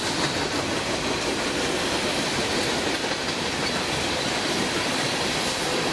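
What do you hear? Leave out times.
Freight cars rolling past close by.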